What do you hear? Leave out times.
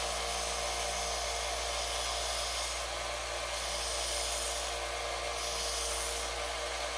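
Small benchtop belt sander running steadily, with a metal piece held against the running belt.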